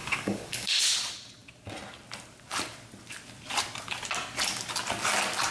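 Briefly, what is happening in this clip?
Yellow glitter slime being squeezed, pressed and kneaded by hand, giving off rapid wet clicks and pops.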